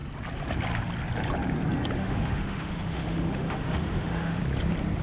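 Pool water churning and splashing around a camera held at the surface while a swimmer swims breaststroke: a steady low rumble of water with small splashes through it.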